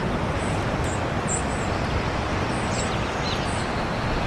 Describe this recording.
a number of birds calling at a small lagoon behind the beach